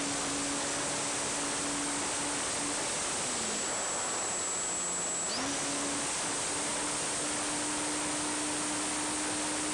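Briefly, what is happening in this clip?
Electric motor and propeller of a Parkzone P-51 RC model plane heard from on board in flight: a steady hum under heavy wind rush on the microphone. The hum's pitch dips a few times.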